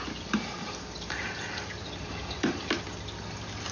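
Fingernails picking at packing tape on the sides of a hard plastic kitchen prep station: three short, sharp ticks spread across the few seconds, with a faint brief scratch of tape between the first two.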